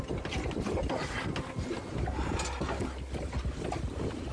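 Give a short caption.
Wind buffeting the microphone on a small boat on choppy water, with irregular knocks, clicks and rattles of the boat and gear.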